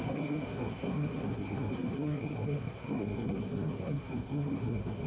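Window air conditioner running: a steady mechanical hum whose low drone wavers unevenly, with a constant faint high whine above it. There is a faint tick about one and a half seconds in.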